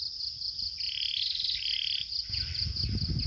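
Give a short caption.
Crickets trilling steadily and high.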